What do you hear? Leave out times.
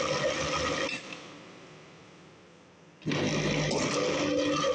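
Electric blender churning chilled curd and ice water to bring out butter.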